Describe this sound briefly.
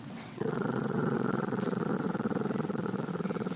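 Shih Tzu growling.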